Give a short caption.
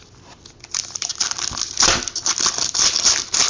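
Trading cards being handled, with a few light clicks and slides.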